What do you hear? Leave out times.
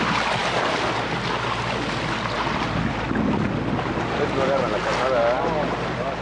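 Wind buffeting the microphone and water rushing past the hull of a small open boat under way at sea, a steady loud rush.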